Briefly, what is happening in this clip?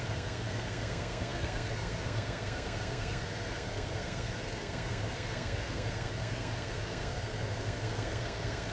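Steady low hum and airy hiss of a heat pump's indoor air-handler fan running, with the electric backup heat strips not yet switched on.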